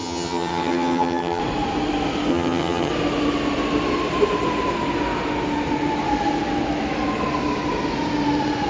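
Electric metro train pulling into the station alongside the platform: a steady rumble with a high whine that falls slowly in pitch as the train slows.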